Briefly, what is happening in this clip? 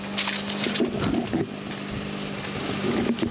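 1988 VW GTI rally car's engine idling, heard from inside the cabin as a steady hum.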